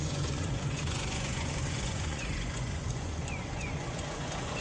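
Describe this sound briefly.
A car's engine and road noise heard from inside the cabin, a steady low hum.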